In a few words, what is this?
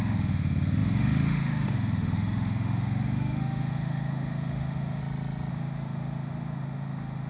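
motorcycle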